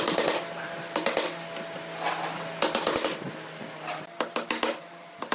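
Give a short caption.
An electric plunge router runs with a steady high whine while routing bow-tie recesses in the wood.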